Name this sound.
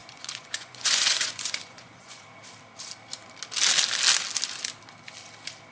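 salad leaves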